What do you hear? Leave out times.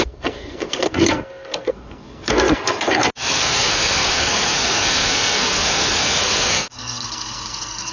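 A VHS cassette pushed into a VCR, with a run of clicks and clunks from the tape-loading mechanism.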